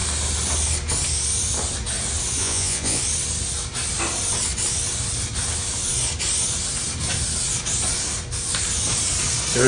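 Aerosol can of guide coat hissing as it is sprayed in sweeping passes over a primed steel tailgate, the hiss breaking off briefly about once a second between passes. The light dark dusting marks the primer so that block sanding will show up low spots.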